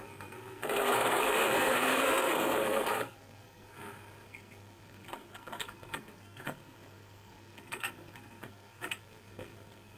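Lionel Burro crane's small electric motor and gears running for about two seconds, then stopping. Scattered light clicks and taps follow as the plastic crane is handled, over a steady low hum.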